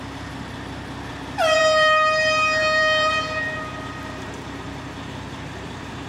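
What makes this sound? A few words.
vehicle horn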